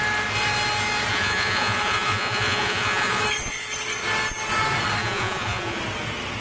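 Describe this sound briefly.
A pneumatically clamped cut-off saw cutting aluminium profile.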